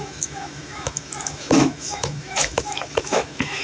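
A few soft, scattered clicks and taps over quiet room tone, the sharpest about one and a half seconds in, with several smaller ones in the second half.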